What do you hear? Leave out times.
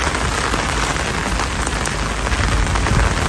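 Steady rain falling, a continuous even hiss, broken by a few short low thumps.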